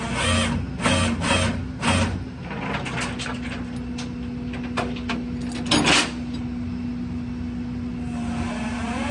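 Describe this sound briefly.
Flatbed tow truck's engine running with a steady low hum while the wrecked car is secured on the bed.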